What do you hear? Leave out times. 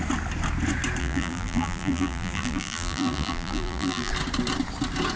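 A litter of puppies eating together from a steel bowl.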